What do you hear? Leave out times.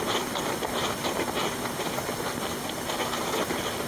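Roborovski dwarf hamster digging in sand.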